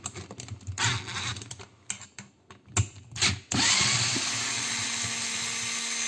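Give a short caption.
Electric screwdriver whirring in bursts as it backs screws out of an electric clipper's plastic housing, with clicks and handling knocks between runs.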